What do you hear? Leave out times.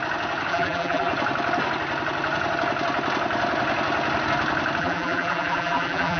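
Kubota ZT120 walking tractor's single-cylinder diesel engine running steadily with a rapid, even beat, working under load as it pulls a trailer through mud.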